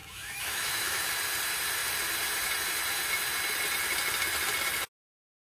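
Cordless drill spinning up and boring steadily into a plastic part, throwing off spiral plastic shavings. It runs for about five seconds, then cuts off suddenly.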